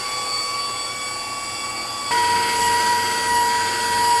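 KitchenAid stand mixer motor running steadily as it drives its pasta attachment, a whine of several steady tones. A little over two seconds in, the tone shifts and gets louder.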